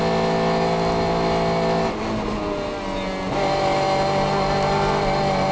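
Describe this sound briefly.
A competition car's engine heard from inside the cabin, held at high revs through long straights.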